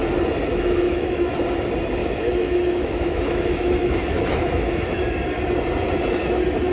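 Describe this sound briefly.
Freight train of tank cars rolling past at speed, with a steady rumble of steel wheels on the rails. A steady tone runs under it throughout.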